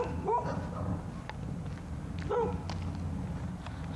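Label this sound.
dog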